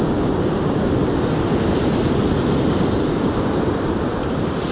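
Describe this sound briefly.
Surf breaking and washing up a sandy beach, with wind rumbling on the microphone; a steady, loud noise without pauses.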